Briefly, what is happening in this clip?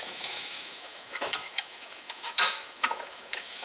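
Sharp metallic clicks at irregular intervals, with softer rasping in between, from a socket wrench turning a Toyota Yaris VVT-i engine's crankshaft by hand toward top dead centre, its timing chain and sprockets exposed.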